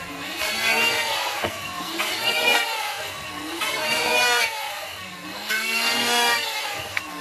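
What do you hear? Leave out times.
Hitachi (HiKOKI) electric hand planer cutting hard mulawin wood in repeated strokes.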